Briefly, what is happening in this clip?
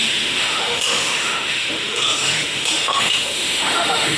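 Green jackfruit, potatoes and spices sizzling in hot oil in a metal kadai as a metal spatula stirs and scrapes them.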